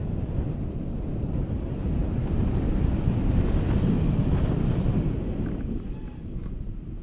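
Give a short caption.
Wind buffeting the camera's microphone during a tandem paraglider flight.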